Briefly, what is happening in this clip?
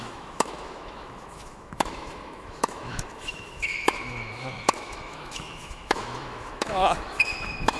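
Tennis rally on an indoor hard court.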